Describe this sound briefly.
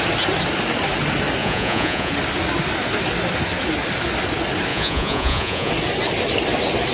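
Steady rush of running water in a narrow stone channel.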